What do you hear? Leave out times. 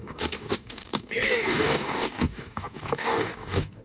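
A shipping box being opened by hand: irregular tearing, scraping and crinkling of cardboard and packing paper.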